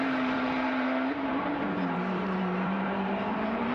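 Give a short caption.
Turbocharged Honda Civic drag cars at full throttle down the quarter mile after the launch.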